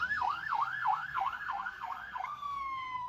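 Fire engine siren in a fast yelp, rising and falling about three to four times a second. Near the end it switches to one long tone that slowly falls in pitch.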